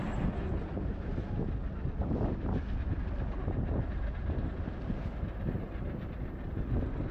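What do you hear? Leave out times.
Fishing boat's engine running steadily.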